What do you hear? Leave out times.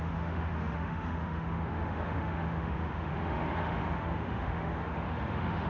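Jet engine noise of a Boeing 737 MAX 8 airliner, its CFM LEAP-1B turbofans running at approach power as it comes in low to land.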